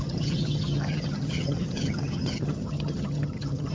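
Chicken boiling in a covered aluminium pot over a wood fire: liquid bubbling and sputtering under the plate lid, with a steady low rumble underneath.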